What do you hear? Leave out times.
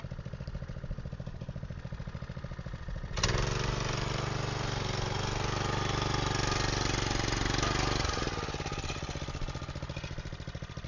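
Small engine of a two-wheeled walking tractor running steadily under load as it pulls a plough through hard, compacted soil.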